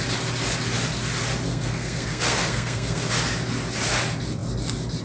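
Felt-tip marker rubbing back and forth on paper as a drawing is coloured in, in faint, irregular strokes over a low steady hum.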